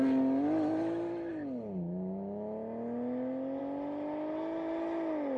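Audi S5's 3.0-litre supercharged V6 with X-pipe and muffler-delete exhaust, revving hard. The revs climb sharply at first, dip about one and a half seconds in, climb slowly for about three seconds, then fall again near the end.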